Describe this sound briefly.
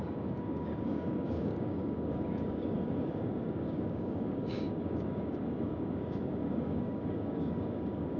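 Steady rushing noise inside the cabin of the Shanghai Maglev train running at high speed.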